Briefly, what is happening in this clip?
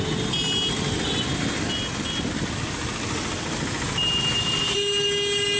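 Congested street traffic: a steady rumble of engines with several short horn toots.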